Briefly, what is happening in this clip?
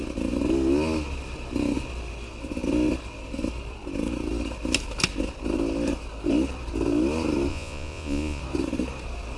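Beta 300 RR two-stroke dirt bike engine revving up and down in short bursts under a constant low rumble, with clatter and a few sharp knocks from the bike.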